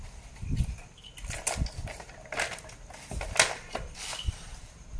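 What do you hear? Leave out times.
Plastic ball-track cat toy clattering and clicking as cats bat at it and knock the balls around the tracks, in irregular bursts.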